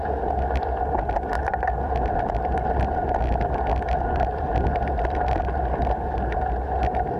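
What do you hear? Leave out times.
Ride noise of a mountain bike on a dirt trail heard from a camera on the bike or rider: a steady rushing hum of tyres and wind, with scattered rattles and knocks from bumps.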